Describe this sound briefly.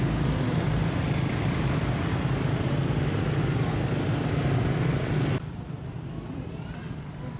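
Road traffic.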